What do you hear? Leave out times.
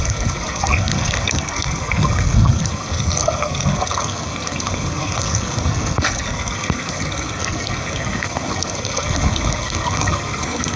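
Stream water flowing over rocks, recorded with the camera submerged: a steady, muffled rushing and trickling, with scattered small clicks and a few dull knocks.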